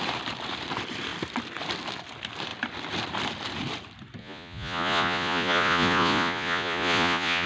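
A thin plastic carrier bag rustling and crinkling as it is opened and pulled back by hand. It dips briefly just before halfway, then crinkles louder again.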